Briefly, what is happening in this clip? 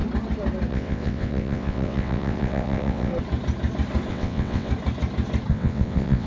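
Engine driving a belt-driven sugarcane crusher, running steadily with an even pulsing beat.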